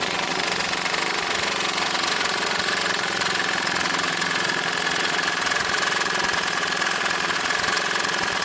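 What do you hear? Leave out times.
Pneumatic impact wrench hammering continuously through a weighted Ingersoll Rand power socket on a torque-test dyno, a rapid, even rattle of blows with a steady high whine from the air motor.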